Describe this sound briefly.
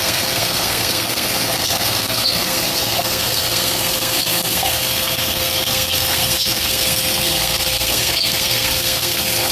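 Small rock waterfall trickling and splashing into a garden pond: a steady wash of falling water.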